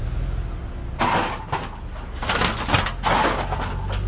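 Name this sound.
car door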